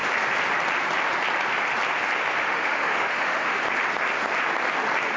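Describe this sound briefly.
Loud, steady applause from a large audience clapping in a hall.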